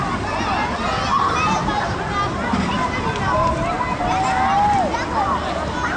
poolside madness, catching the last summer sunrays of the year.
Tecklenburg, Germany, 31 August 2008, 16:12